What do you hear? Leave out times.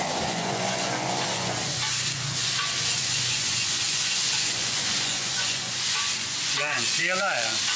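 Steady sizzling of food frying in a street-stall wok.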